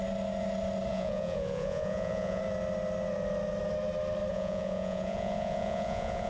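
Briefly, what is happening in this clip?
FPV quadcopter's brushless motors and propellers whining steadily from on board, the pitch wavering up and down with the throttle.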